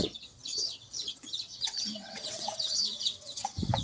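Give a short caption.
Birds chirping in quick, constant high twitters, with the crackle and rustle of banana leaf and ribbon being folded by hand and a few sharper knocks.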